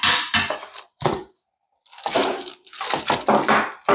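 Plastic packaging crinkling and rustling as parts are pulled out of a portable camp grill's body, with light knocks of the parts. It comes in irregular bursts, in two stretches with a short pause between them.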